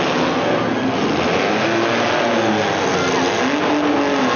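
Several compact demolition-derby cars' engines revving up and down at once, their pitches overlapping, over a steady loud din.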